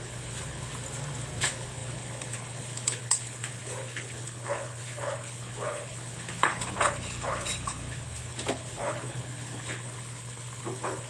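Chicken adobo simmering in its soy-and-vinegar sauce in a frying pan, sizzling and bubbling, with scattered sharp pops and clicks and a utensil stirring in the pan; a steady low hum runs underneath.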